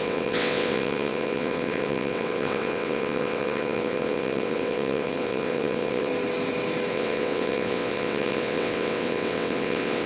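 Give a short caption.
Hydraulic press brake running: a steady machine hum made of several fixed tones over a noisy haze.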